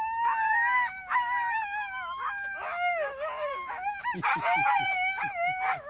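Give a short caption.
Several Siberian huskies howling at once in overlapping, wavering calls, their excited vocal 'scolding' of an owner just returned home.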